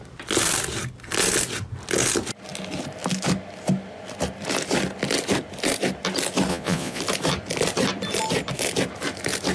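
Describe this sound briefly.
Hands squeezing, poking and pressing slime, making a dense, irregular run of crackles, clicks and sharp pops as trapped air pockets burst.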